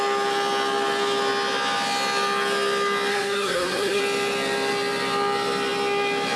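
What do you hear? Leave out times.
Woodmaster 725 planer running.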